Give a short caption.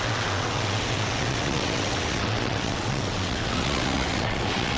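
Freefall airflow blasting over an action camera's microphone during a skydive.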